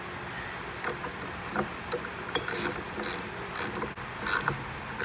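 Hand ratchet clicking in short strokes as a fastener on a turbocharger housing is tightened, with light metal-on-metal scraping and clinks from the tool.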